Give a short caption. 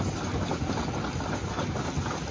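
Rock crusher running and crushing red rock: a steady machine drone under a dense crackle of grinding, cracking stone.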